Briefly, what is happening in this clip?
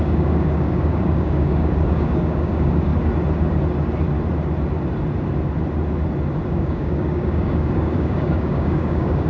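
Steady low drone of a Boeing 737 in flight, heard inside the passenger cabin at a window seat: jet engine noise and airflow blended into one even rumble.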